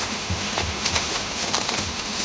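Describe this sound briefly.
Horses walking, their hooves clopping irregularly on the ground, over a faint steady hum.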